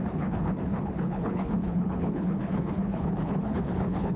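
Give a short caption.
A train running on the track, a steady loud rumble.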